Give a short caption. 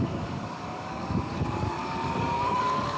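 Sur-Ron X electric dirt bike pulling away from a stop.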